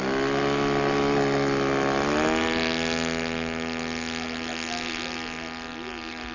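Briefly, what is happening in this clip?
ASP .70 four-stroke glow engine on a model Piper J3 Cub, running steadily at low throttle while taxiing.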